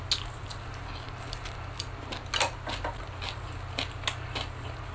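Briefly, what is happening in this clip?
Close-miked chewing and biting into stir-fried mala shrimp and vegetables: many small irregular crunches and wet mouth clicks, over a steady low hum.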